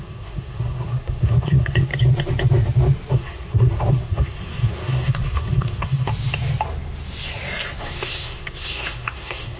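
Fine-tip pen scratching over paper as lines are drawn, with small ticks of the nib. In the second half come several soft swishes of hands moving and rubbing close to the microphone.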